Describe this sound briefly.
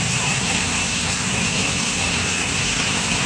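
Pressure washer's engine running steadily.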